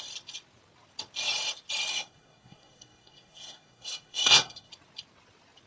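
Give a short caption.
Cordless drill run in many short bursts, its bit boring into a clamped wooden panel, a rasping whir.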